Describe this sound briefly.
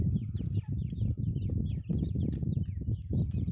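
Female francolin (teetar) calling.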